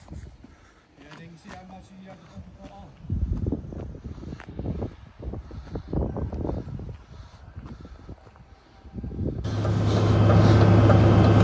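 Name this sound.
truck engine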